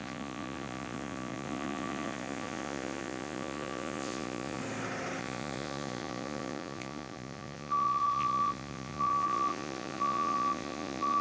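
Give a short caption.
JCB 525-60 Hi Viz telehandler's Kohler diesel engine running as the machine drives, its pitch rising and falling with the throttle.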